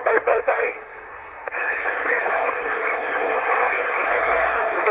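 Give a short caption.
Cobra 148 GTL CB radio's speaker receiving distant stations: thin, narrow-band radio voices that run on unbroken and too garbled to make out.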